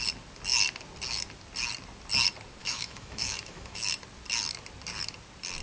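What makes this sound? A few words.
ratchet spanner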